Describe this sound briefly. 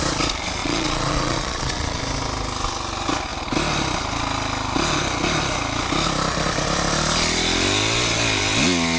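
Honda CRF250X single-cylinder four-stroke dirt-bike engine running under way.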